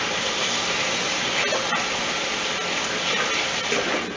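Kitchen tap running with water splashing into the sink while hands are washed, shut off about four seconds in.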